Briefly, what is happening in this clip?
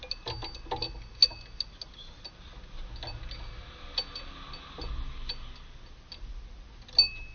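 Metal hand tools clinking and clicking against engine parts: irregular sharp ticks, some leaving a brief high metallic ring.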